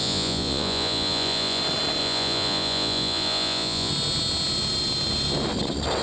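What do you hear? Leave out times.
Electric RC helicopter in flight, heard from its own tail boom: a steady high-pitched whine from the electric motor, drivetrain and tail rotor that wavers in pitch as the rotors are loaded during flips.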